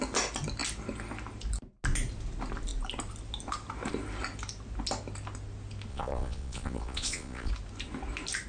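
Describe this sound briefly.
Close-miked, ASMR-style wet squelching and sucking of soft honey jelly being squeezed from a plastic bear-shaped bottle into the mouth and eaten, full of many sharp, irregular wet clicks.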